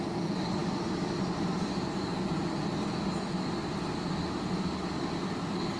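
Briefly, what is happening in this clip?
Steady hum of distant city traffic picked up through a sound mirror, a parabolic listening device, with a constant thin high whine running above the rumble.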